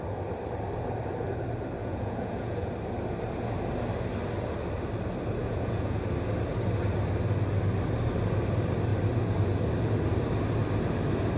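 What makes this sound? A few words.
freight train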